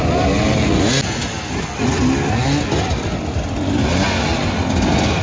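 Dirt-bike engines revving, their pitch rising and falling as several bikes work at once, with one loud rev peak about half a second in.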